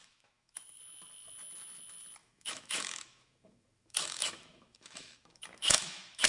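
Cordless impact wrench driving the screw of a strut spring compressor on a C8 Corvette front coil spring and shock, in about five short loud bursts, with a quieter steady run between about a half and two and a half seconds in.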